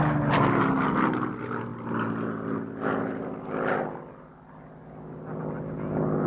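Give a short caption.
Hawker Hurricane's Rolls-Royce Merlin V12 engine running as the fighter flies past.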